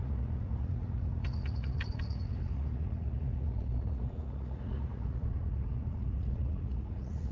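Strong wind rumbling steadily on the microphone, with a faint steady hum beneath it. About one and a half seconds in come a few sharp clicks with a brief high ringing.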